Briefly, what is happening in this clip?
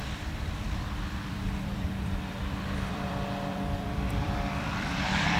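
Jet Fox light sport aircraft's Rotax 912S engine and propeller droning in a low flyby. It grows louder as the aircraft approaches.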